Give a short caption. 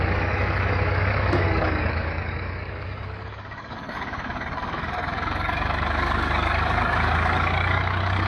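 Diesel tractor engine running loudly and continuously, its pitch wavering and stepping as the revs change.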